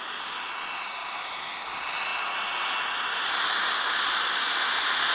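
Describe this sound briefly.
Scale model Bell 47 helicopter with a Wren 44 turbine flying: a steady turbine whine over rotor and blade noise that shifts as the model moves around.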